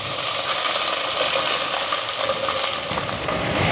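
Chopped okra frying in hot oil in a pot: a steady sizzling hiss with small crackles.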